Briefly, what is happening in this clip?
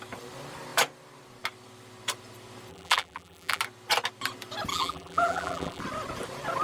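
Scattered light knocks and clicks as strips of board are handled and set down on the hull.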